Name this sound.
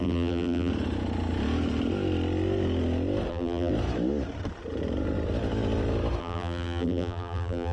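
dirt bike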